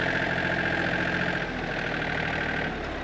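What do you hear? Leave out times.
Yanmar FX265 compact tractor's diesel engine running steadily as the tractor is driven slowly.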